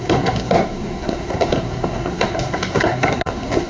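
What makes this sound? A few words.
screwdriver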